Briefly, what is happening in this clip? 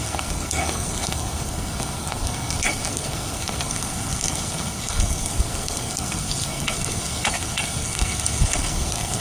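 Hash browns frying in bacon grease in a metal pot, a steady sizzle, with scattered sharp clicks of a fork stirring against the pot.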